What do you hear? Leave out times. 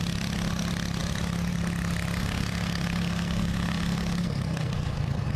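Cub Cadet garden pulling tractor's single engine running hard through an upright exhaust stack while dragging a weight-transfer sled, a loud steady drone.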